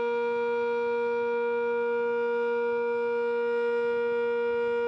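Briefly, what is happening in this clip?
Sentry 10V outdoor warning siren sounding a steady alert signal.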